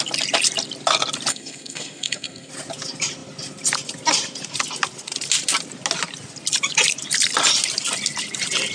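Water splashing and dripping in a plastic basin as a puppy is washed by hand, in scattered small irregular splashes, with one sharper, louder sound about five seconds in.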